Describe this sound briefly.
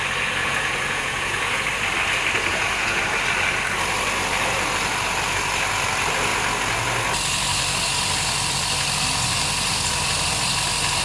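A machine running with a steady hum.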